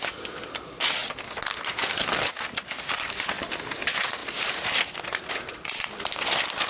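Kershaw Intellect folding knife's plain-edge drop-point steel blade slicing through a sheet of glossy catalog paper in a cut test, with the paper crinkling in the hand. A run of short, scratchy cutting strokes, the loudest about half a second in and near the end.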